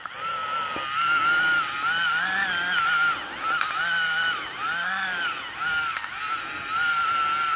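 Electric pepper mill grinding pepper: a steady motor whine that wavers a little in pitch, with a sharp click about three and a half seconds in and another about six seconds in, stopping just before the end.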